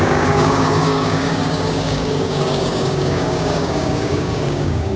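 A pack of open-wheel dirt-track race cars running at speed past the grandstand. Several engine notes overlap and shift up and down in pitch as the cars go by, easing a little near the end.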